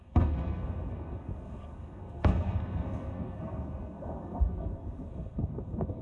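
Two distant explosions from a missile interception in the night sky, about two seconds apart. Each is a sharp boom followed by a low rolling rumble that slowly fades.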